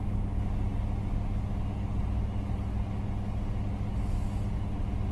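Steady low mechanical hum, with a brief hiss about four seconds in.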